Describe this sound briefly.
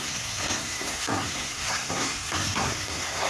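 A wooden spatula mashing and stirring thick, cooking pav bhaji vegetables in a non-stick kadai, making quick, irregular scraping and tapping strokes against the pan over a steady sizzle.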